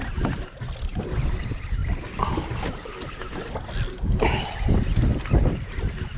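Wind buffeting the microphone in an uneven low rumble, with open water washing against a boat's hull and a few brief knocks.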